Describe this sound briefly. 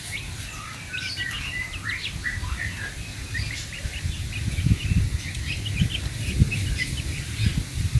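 Many short, high chirps and peeps from birds, scattered throughout, over irregular low thumps and rumble.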